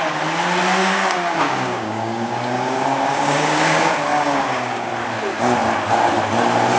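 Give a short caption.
A Lada saloon's four-cylinder engine being driven hard, its revs repeatedly climbing and dropping, with tyres squealing as it slides through the turns.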